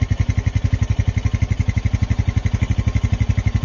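Farm quad bike engine running steadily at low speed, an even rapid chugging of about a dozen beats a second.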